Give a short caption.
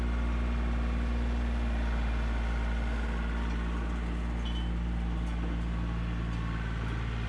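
Yanmar compact tractor's diesel engine running steadily.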